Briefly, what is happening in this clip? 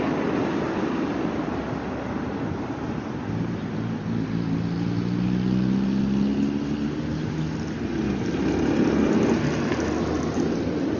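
Road traffic passing.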